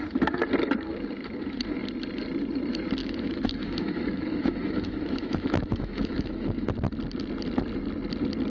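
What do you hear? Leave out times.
Wind rushing over an action camera's microphone on a bike ridden fast over a rough grass and dirt trail, with frequent rattles and knocks as the bike jolts over bumps.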